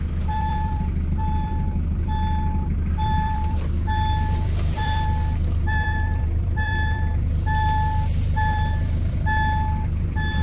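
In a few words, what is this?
vehicle engine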